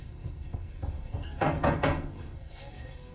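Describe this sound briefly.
Small metal blind-mounting hardware (L-shaped bracket and screws) handled against the window frame: light rubbing and clicking.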